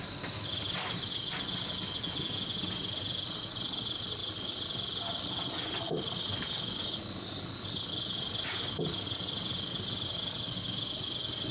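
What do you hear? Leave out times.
Insects chirping in a steady high trill.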